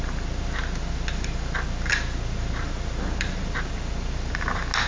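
Tarot cards being handled and shuffled: scattered light clicks and taps of the cards, with a sharper click near the end, over a steady low hum.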